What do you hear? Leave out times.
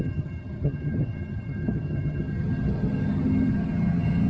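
Railroad crossing warning bell ringing steadily over low knocks and rumble.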